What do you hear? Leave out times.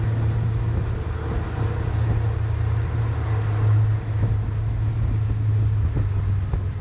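A motorboat's engine running steadily at speed, a deep hum, with water rushing past the hull and wind on the microphone.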